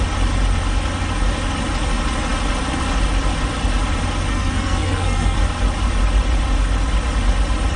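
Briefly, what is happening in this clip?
Semi truck's diesel engine idling steadily, a deep even sound heard from inside the cab.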